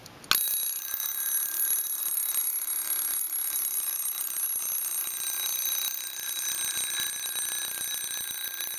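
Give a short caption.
Bird-cage alarm clock ticking faintly.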